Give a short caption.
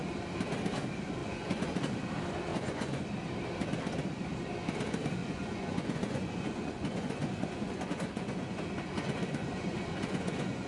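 Freight train of coal hopper cars rolling past, the steel wheels clacking over the rails in a steady rhythm under a continuous rumble.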